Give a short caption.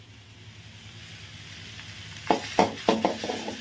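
Chopped vegetables sizzling in a steel kadai over a gas flame, the sizzle slowly growing.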